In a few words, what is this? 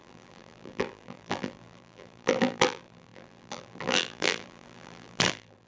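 angle grinder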